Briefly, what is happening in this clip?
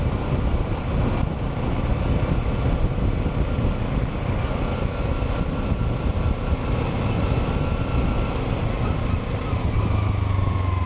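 Kawasaki Ninja 300's parallel-twin engine running as the bike is ridden, over a steady rush of wind and road noise.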